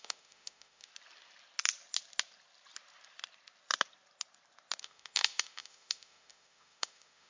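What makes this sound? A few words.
water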